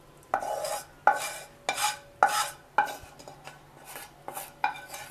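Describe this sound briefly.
Utensil scraping and clinking against the inside of a frying pan as the cooled oil tempering is scraped out into the pickle.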